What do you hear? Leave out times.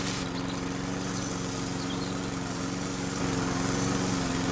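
Small electric motor driving a miniature wooden sunflower-seed thresher, running with a steady, even hum.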